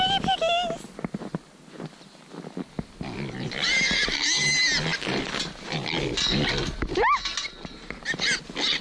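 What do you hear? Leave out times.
Young pigs squealing, with several separate high-pitched calls that rise and fall.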